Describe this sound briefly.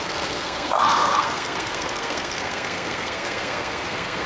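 Steady background noise of distant city traffic.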